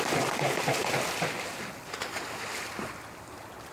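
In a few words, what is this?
swan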